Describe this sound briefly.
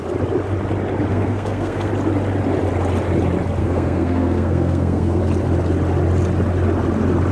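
A boat's motor running steadily as a low, even hum while the boat moves across calm water, with wind buffeting the microphone and water rushing along the hull.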